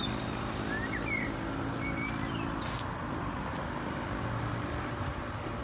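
Steady low engine rumble, as of a vehicle idling, with a few short bird chirps about a second and two seconds in and a couple of light clicks.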